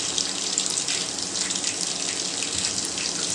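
Masala-marinated quail pieces deep-frying in hot oil in a steel kadai: a steady sizzle with fine, rapid crackles as the oil bubbles around the meat.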